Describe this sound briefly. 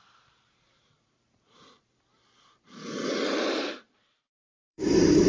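Cobra hissing in separate breathy bursts.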